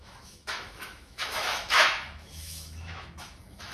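Shoes scuffing on a concrete floor as a person steps sideways: a few short scrapes, the loudest about halfway through.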